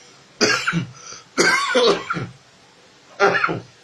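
A man coughing in three bursts spread over a few seconds, the middle one the longest: a lingering cough that has been troubling him and roughening his voice.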